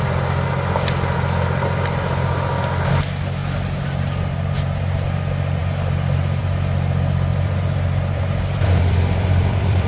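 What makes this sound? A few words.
engine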